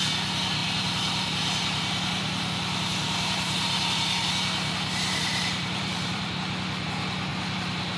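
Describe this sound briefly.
A steady engine or motor hum.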